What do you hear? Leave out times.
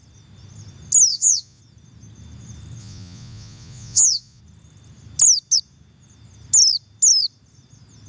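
White-eye (pleci, buxtoni type) giving its high 'double call'.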